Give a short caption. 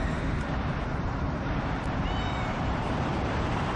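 A cat meowing a few times, short and faint, over a steady low outdoor rumble.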